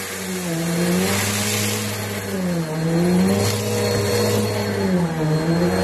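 Bissell Helix Turbo upright vacuum cleaner running on carpet as it is pushed back and forth. Its motor hum dips in pitch and rises again about every three seconds, the loudness swelling and falling with it.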